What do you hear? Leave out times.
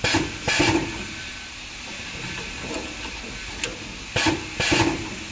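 Automatic wire cut-strip-tinning machine with servo drive running its cycle.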